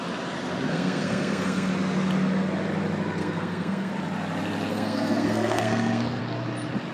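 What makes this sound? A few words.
vehicle engine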